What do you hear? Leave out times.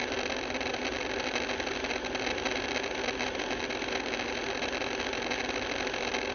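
Motorcycle cruising at highway speed: a steady rush of wind and road noise over the bike-mounted microphone, with the engine's even drone underneath and no change in speed.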